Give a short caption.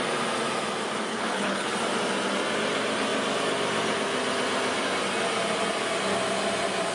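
Radio-controlled construction model machines running, their motors giving a steady mechanical whine whose tones shift as they work.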